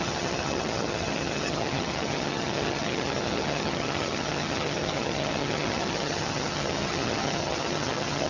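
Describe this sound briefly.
Steady rush of fast-flowing creek water.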